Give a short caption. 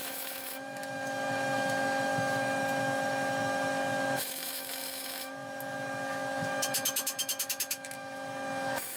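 MIG welding on steel plate: the arc crackles in several separate bursts of tack welds and short beads, over a steady hum that runs between them.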